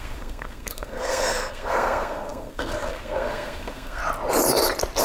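Close-up eating sounds of beef oxtail nilaga eaten by hand: chewing and wet mouth noises, with a louder bite about four and a half seconds in.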